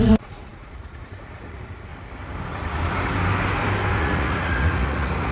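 Steady whining hum of a machine motor that cuts off abruptly about half a second in, followed by a quieter low engine hum of site machinery that slowly grows louder.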